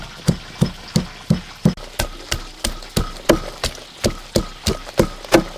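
Wooden pestle pounding garlic cloves and red chili in a mortar: steady, evenly spaced thuds, about three a second.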